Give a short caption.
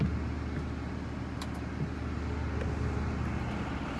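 Diesel engines of two school buses, a Thomas C2 and an IC CE, idling steadily.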